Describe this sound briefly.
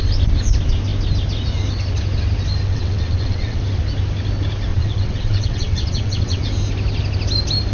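Small songbirds chirping and singing in short, high trills, some as fast runs of notes, over a steady low rumble.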